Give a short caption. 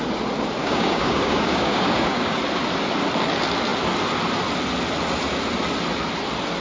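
Model train running on its track.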